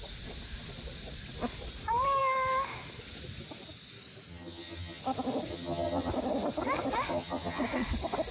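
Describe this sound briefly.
Domestic chickens calling.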